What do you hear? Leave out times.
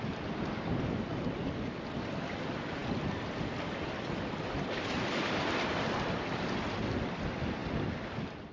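Ocean surf.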